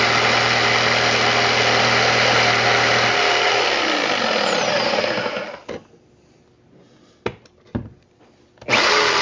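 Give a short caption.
Corded Bosch jigsaw cutting a slot in plywood. A few knocks and clicks as it is set on the work.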